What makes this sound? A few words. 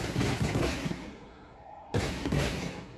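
fireworks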